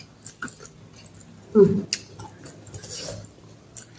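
A person chewing a mouthful of rice and curry, with small wet clicks and mouth noises and one louder short sound about one and a half seconds in.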